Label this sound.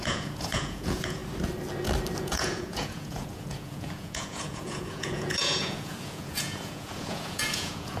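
knife cutting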